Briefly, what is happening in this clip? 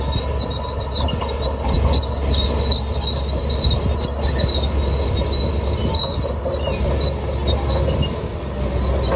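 Shantui crawler bulldozer's diesel engine running under load as it pushes soil, with its steel tracks squealing and clanking.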